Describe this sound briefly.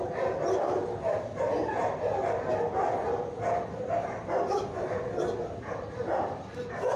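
Kenneled shelter dogs barking and yipping, the barks overlapping with no break.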